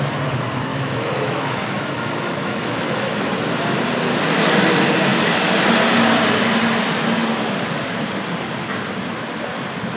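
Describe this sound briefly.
Road traffic close by: several vehicles pass one after another.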